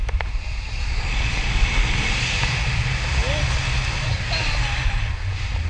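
Airflow buffeting the microphone of a camera held out in flight under a tandem paraglider: a steady low rumble with a rushing hiss that swells about half a second in and eases near the end.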